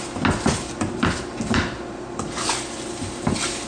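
Silicone spatula stirring and scraping scrambled eggs around a nonstick frying pan, with a handful of short scrapes and taps against the pan.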